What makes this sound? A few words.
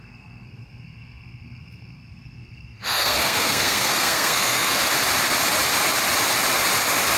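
rocket fuel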